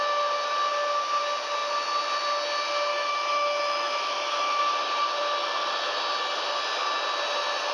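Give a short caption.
Lockheed C-5B Galaxy's TF39 turbofan jet engine running, a steady rushing hiss with a high whine held on several fixed pitches.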